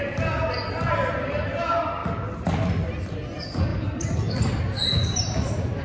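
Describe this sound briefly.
A basketball dribbling on a hardwood gym floor, with shouting voices through the echoing gym.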